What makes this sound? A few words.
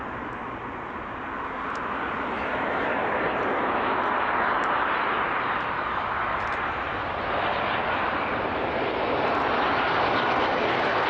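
jet engine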